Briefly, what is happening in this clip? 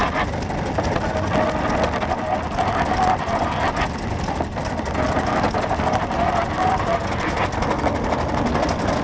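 Davis type N stationary engine, a re-badged Ronaldson Tippett, running steadily under load as it belt-drives a grister grain mill, with a fast, even clatter from the mill machinery.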